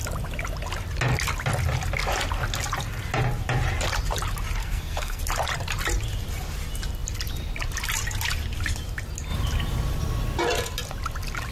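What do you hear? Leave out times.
Water sloshing and dribbling in a wide metal basin as raw quail are washed by hand, with a few sharp knocks.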